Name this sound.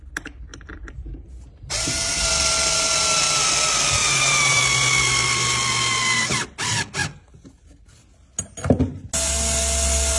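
cordless screwdriver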